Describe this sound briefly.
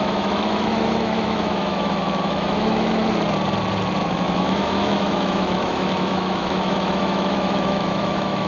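FPV racing quadcopter's motors and propellers whining, heard from on board, the pitch wavering up and down with the throttle.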